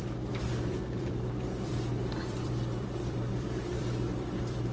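A steady low mechanical hum fills the room, with a few faint soft rustles as shredded lettuce is set on a bread slice near the start.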